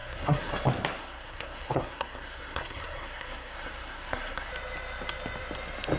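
Large fallen tree being dragged by a 12,000 lb electric winch: scattered sharp cracks and snaps of wood and branches, the loudest about half a second in and near the end, over a faint steady whine from the winch.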